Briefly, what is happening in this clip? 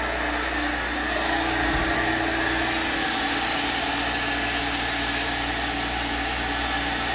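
Carpet cleaning extractor's vacuum running steadily as its wand is drawn over the carpet.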